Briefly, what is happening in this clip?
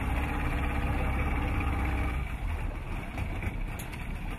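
Boat engine idling, mixed with wind and water noise.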